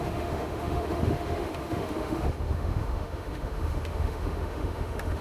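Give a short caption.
A vehicle's engine running as it drives up a narrow hill road, with a steady low rumble of road and wind noise.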